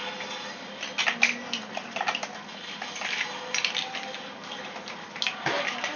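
Large plastic building blocks clicking and clattering against each other and the tiled floor as they are picked up and pressed together, in scattered clicks, some in quick clusters.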